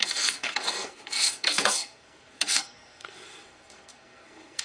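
Aluminium fence of an Incra 1000HD miter gauge scraping as it is slid along its mount while the T-slot piece is worked out of its channel: a run of short rough strokes in the first two seconds and one more shortly after.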